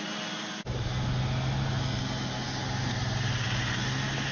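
Steady low hum of an engine running, starting abruptly about half a second in, over a broad outdoor background hiss.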